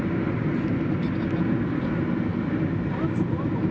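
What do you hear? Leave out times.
Steady road and engine noise inside a car's cabin while driving at highway speed.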